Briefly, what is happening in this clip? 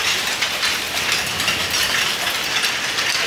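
Hailstorm: a dense, continuous rattle of many hailstones striking, mixed with the hiss of heavy rain.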